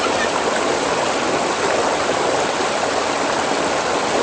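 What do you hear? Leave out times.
Stream water flowing steadily over and between rocks.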